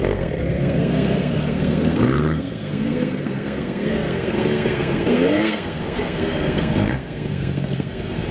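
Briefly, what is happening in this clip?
Enduro dirt bike engine, heard from on board while riding, revving up and down through the gears: the pitch climbs again and again and drops back at each shift or throttle lift.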